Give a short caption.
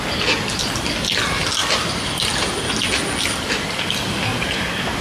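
Close-up eating sounds: irregular soft clicks and wet smacks of chewing and of fingers mixing biryani rice on banana leaves.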